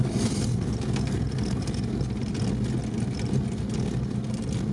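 ZAZ-968M's air-cooled V4 engine running steadily while driving, heard from inside the cabin together with tyre and body noise on a rough, muddy dirt track.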